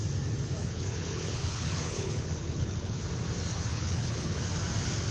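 Steady, unbroken rumble and hiss, heaviest in the low end, with no clear pitch or rhythm.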